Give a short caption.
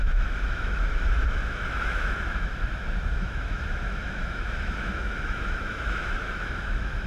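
Wind buffeting the camera microphone in low, uneven gusts over the steady wash of surf breaking on a sandy beach.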